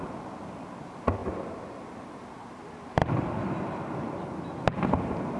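Aerial fireworks shells bursting overhead, a sharp bang every second or two, each trailed by a rolling, echoing rumble. The loudest bang comes about three seconds in, and a quick pair of cracks follows near five seconds.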